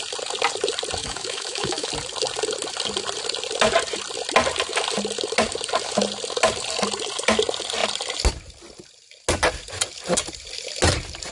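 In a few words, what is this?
water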